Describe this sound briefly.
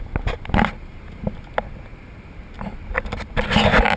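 Handling noise from a handheld camera being moved about.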